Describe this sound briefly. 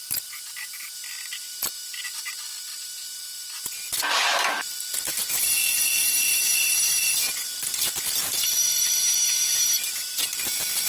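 Tormach 1100MX CNC mill at work.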